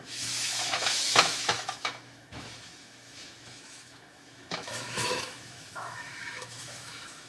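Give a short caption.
Kitchen utensil scraping and stirring in cookware.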